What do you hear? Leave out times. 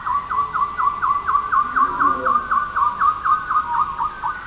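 A bird calling in the forest: a few arched whistled notes.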